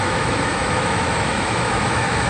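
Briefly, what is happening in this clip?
PKP Intercity EU44 Husarz electric locomotive (Siemens Taurus) pulling a train away from the platform, a steady run of mechanical noise with several held tones.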